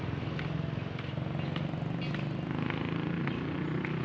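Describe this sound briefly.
City street traffic: the steady hum of vehicle engines running by.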